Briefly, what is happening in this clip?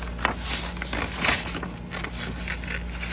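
Scissors cutting through a printed paper template in a long run of short, irregular snips and scrapes.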